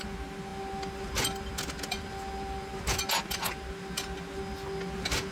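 Press brake running with a steady hum while 12-gauge steel pieces are bent in a 3D-printed PLA V punch and die. Sharp metallic clinks and knocks come about eight times as the steel parts are handled and formed, the loudest a cluster a little past the middle.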